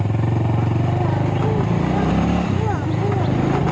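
Small road-vehicle engine running steadily, with a fast even pulse, heard from on board while moving. A few short rising-and-falling tones ride over it in the middle.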